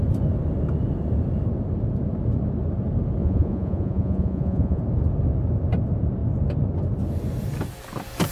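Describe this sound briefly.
Land Rover Defender driving, heard from inside the cab: a steady low engine and road rumble.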